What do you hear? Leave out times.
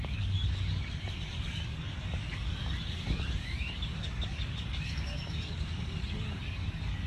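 A large flock of great-tailed grackles calling together: a dense, continuous din of many overlapping short sliding calls, over a steady low rumble.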